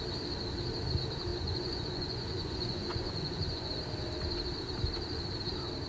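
A steady, high, unbroken insect buzz over a low, uneven rumble.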